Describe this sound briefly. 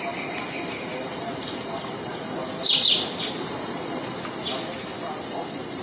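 Steady high-pitched drone of insects.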